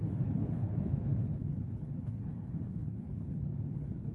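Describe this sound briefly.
Cabin noise inside the Jakarta–Bandung high-speed train running at speed.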